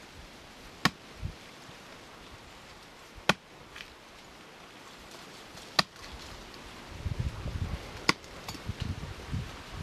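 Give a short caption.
A hand-held blade chopping into a standing tree trunk.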